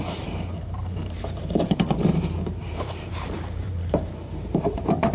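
Power cord plugs being handled and pushed into the sockets of a portable bed bug heater: two clusters of small clicks and knocks, about one and a half seconds in and again near the end, over a steady low hum.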